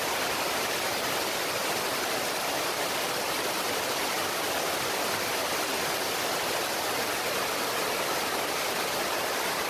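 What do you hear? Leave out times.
Water rushing over rocks in a forest stream, a steady even rush.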